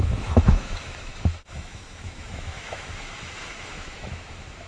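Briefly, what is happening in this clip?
Wind buffeting the microphone over water lapping in a shallow rock pool, with scattered knocks and thumps.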